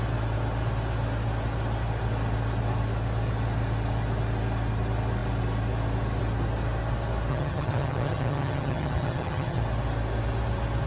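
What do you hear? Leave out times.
Propane-fuelled Hoist FR Series forklift's engine running steadily, a loud, even low hum as the forks come down and the truck moves.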